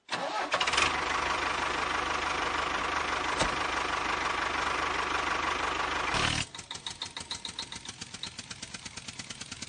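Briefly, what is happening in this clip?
Tractor engine sound for a toy tractor.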